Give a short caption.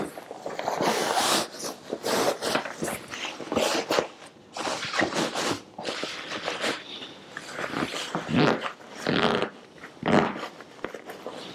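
Fabric rustling and swishing in irregular bursts as a fleece mattress cover is pulled over a foam dog-bed mattress and smoothed into place.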